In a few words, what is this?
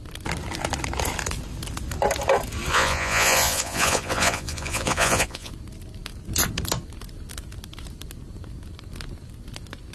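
food packaging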